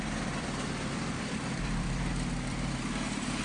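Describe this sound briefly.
Tank engine running steadily, a continuous low mechanical hum.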